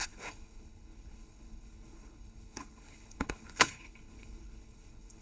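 Plastic parts of an opened wireless charging base being handled: a few short clicks and scrapes, the sharpest and loudest about three and a half seconds in, over a faint steady hum.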